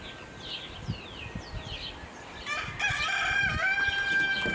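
A rooster crowing once: one long call, starting a little over halfway in, that steps down in pitch partway through. Before it, short falling bird chirps.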